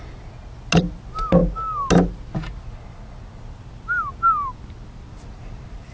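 Four sharp clicks in quick succession from chess moves during blitz play: pieces set down on the board and the chess clock's buttons pressed. A bird gives two pairs of short falling whistled notes, one pair among the clicks and another a couple of seconds later.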